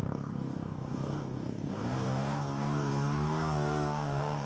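Dirt bike engine revving hard under load on a steep dirt hill climb. About two seconds in, the engine note rises and then holds high with a slight waver.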